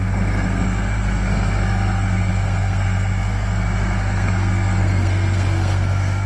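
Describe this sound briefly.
A Case 1840 skid steer loader's four-cylinder Cummins diesel engine running steadily with a deep, even hum while the loader works its bucket and manoeuvres on over-tire steel tracks.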